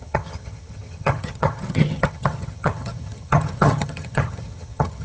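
Chalk tapping and clicking against a blackboard while writing: about a dozen sharp, irregular taps.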